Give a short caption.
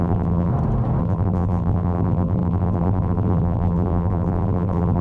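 Steady engine hum and tyre noise inside the cabin of a car cruising on a highway.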